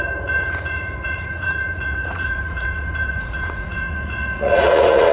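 Grade-crossing warning bell ringing steadily. About four and a half seconds in, the horn of the approaching Amtrak locomotive starts sounding loud, a chord of several notes held into the end.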